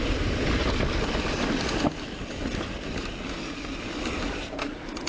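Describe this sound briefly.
Mountain bike riding down a dirt trail, recorded on a GoPro: wind buffeting the microphone over the steady rush of the tyres, with a few brief dips.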